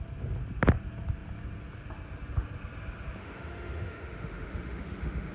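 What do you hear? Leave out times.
Rain and wind noise on a phone's microphone, a steady low rumble with a hiss above it, broken by a few sharp knocks.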